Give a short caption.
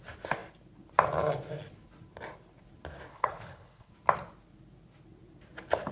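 Kitchen knife slicing a tomato on a wooden cutting board.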